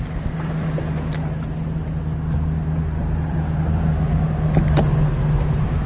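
A small boat motor running with a steady low hum, which stops a little before the end. Two faint clicks sound over it.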